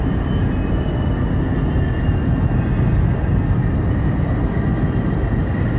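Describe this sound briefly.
Steady heavy rumble of ship diesel engines and churning propeller wash from a harbour tug pushing against a car ferry, with strong wind buffeting the microphone.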